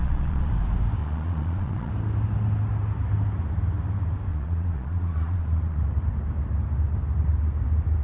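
Steady low rumble of motor vehicles.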